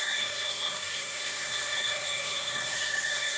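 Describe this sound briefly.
Dremel rotary tool running at a steady speed with a high whine, its small grinding stone grinding down a small steel part of a breaker bar held in the fingers.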